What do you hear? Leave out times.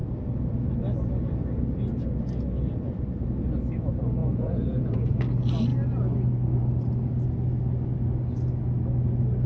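Steady low hum of a tour boat's engine, heard from inside the enclosed passenger cabin while the boat is under way, with a faint wash of water and small clicks and knocks.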